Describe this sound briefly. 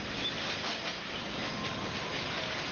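Freight train of container flatcars rolling by on steel rails: a steady, loud clatter of wheels running over the track.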